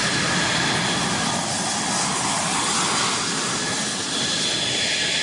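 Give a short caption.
AV-8B Harrier II jet engine noise.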